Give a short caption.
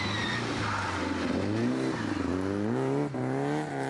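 Talbot Sunbeam Lotus rally car's four-cylinder engine revving hard through the gears, its pitch climbing and dropping many times as it shifts and lifts off.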